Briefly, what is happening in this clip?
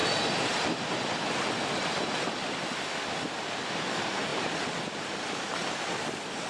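Jet airliner engine noise: a loud, steady rush with a faint high whine running through it.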